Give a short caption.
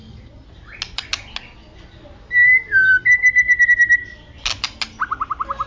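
White-rumped shama singing in bursts: short rising whistled notes mixed with rapid harsh clicking 'tạch' calls and a few buzzy rattles, with brief pauses between phrases.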